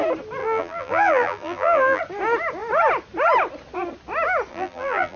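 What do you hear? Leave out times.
Newborn German Shepherd puppies squealing and whining.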